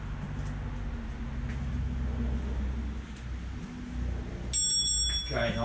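A phone interval timer's high bell-like chime sounds for about a second near the end, signalling the end of a 30-second work interval. Under it runs a low, steady engine-like rumble.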